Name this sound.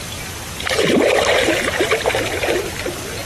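water splash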